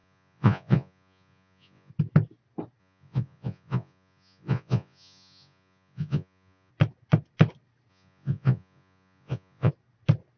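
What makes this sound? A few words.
tool tapping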